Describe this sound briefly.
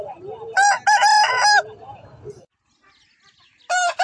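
Aseel gamefowl roosters crowing.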